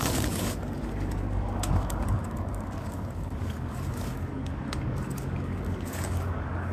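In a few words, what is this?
car engine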